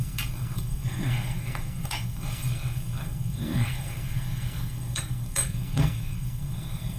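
Metal spoon clicking against a glass measuring cup of cornstarch several times, with a louder knock about five and a half seconds in, over a steady low hum.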